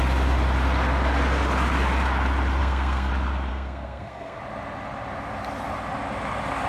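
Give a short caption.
Semi truck's diesel engine drones as it approaches and passes close, sounding its air horn.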